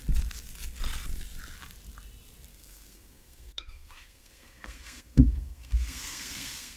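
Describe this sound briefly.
Silicone spatula folding thick, wet cake batter in a glass bowl: irregular squelching and scraping strokes with occasional dull thumps.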